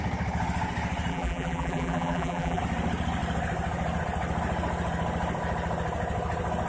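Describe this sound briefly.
Ranch King garden tractor's newly swapped-in engine running steadily at idle on its test run.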